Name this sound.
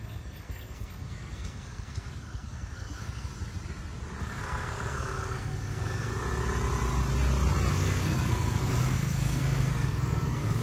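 vehicle engine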